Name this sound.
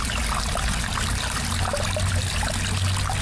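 waterfall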